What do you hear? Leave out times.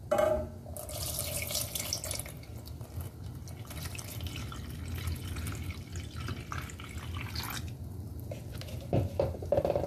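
Water poured into a saucepan of powdered pudding mix.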